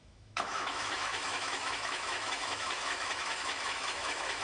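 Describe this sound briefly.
Kohler Magnum 20 engine being cranked on its electric starter without catching.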